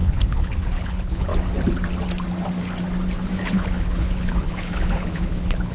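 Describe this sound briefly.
Lake water lapping and splashing with a low wind rumble on the microphone.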